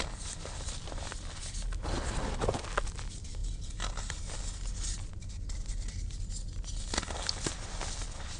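Thin blocks of gym chalk crushed and crumbled between the hands, crunching and crackling, with soft powdery rubbing as the fragments grind into dust. The crackles are busiest near the start and again near the end, sparser in the middle.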